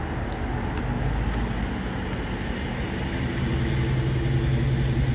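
Dodge Charger's engine running as the car rolls slowly up close, with a steady low hum that grows louder through the second half.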